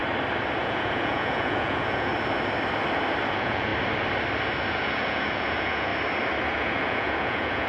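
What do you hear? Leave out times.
Twin rear-mounted turbofans of a business jet running at taxi power: a steady jet rush with a high whine.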